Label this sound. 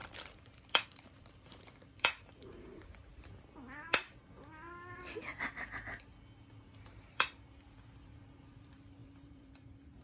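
cat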